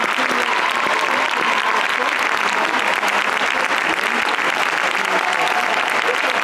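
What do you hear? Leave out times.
Audience applauding steadily, a dense crackle of many hands clapping, with a few brief cheers over it.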